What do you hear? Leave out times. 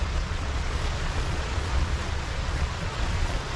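A tour boat's engine running under way.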